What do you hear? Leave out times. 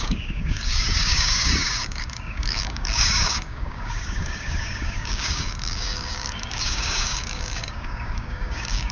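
Spinning reel whirring and clicking in repeated spells while a hooked fish pulls against a hard-bent rod and tight line.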